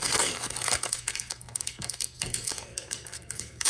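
Foil Pokémon booster pack wrapper crinkling and tearing as it is opened by hand, in quick irregular crackles with a louder burst near the end.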